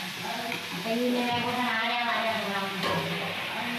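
A perforated metal spoon stirring chopped onions and tomatoes in a metal kadai over a light sizzle, while a voice sings long drawn-out notes over it.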